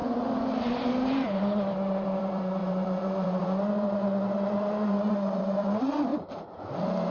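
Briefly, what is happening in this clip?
FPV racing quadcopter's motors and propellers buzzing at a steady pitch that wavers up and down with throttle, heard from on board.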